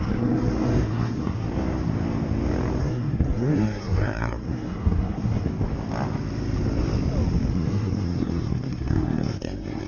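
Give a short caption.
Motocross bike engine racing on a dirt track, revving hard and dropping back over and over as it accelerates and shifts.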